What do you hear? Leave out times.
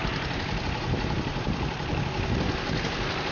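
Tractor engine running steadily, heard from on board while the tractor drives along.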